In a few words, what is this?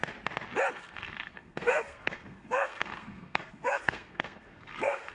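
dog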